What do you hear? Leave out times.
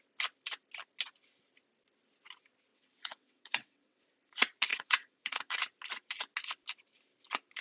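A deck of tarot cards being shuffled in the hands: quick runs of crisp card clicks and flicks, coming in bursts with short pauses between.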